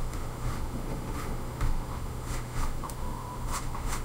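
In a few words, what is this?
stylus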